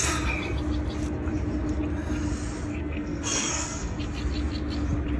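Steady low wind rumble on the microphone with a faint steady hum, broken by two short noisy rushes, one just after the start and one a little past the middle.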